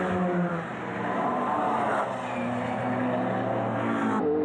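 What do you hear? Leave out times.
Racing car engines revving as cars pass through a corner, their pitch rising and falling with the throttle.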